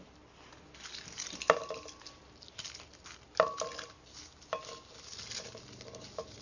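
Glass blender jar clinking as roasted tomatoes are tipped into it from a clay plate. There are four short knocks against the glass, each ringing briefly, spaced a second or two apart.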